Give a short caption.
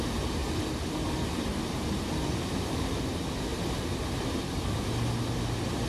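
Steady, loud rush of a broad waterfall, Sogi Falls, running high with rainwater and churning into the river below.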